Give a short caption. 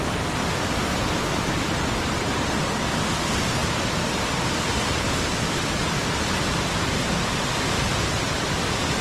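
Steady, loud rush of water from a rain-swollen mountain valley stream.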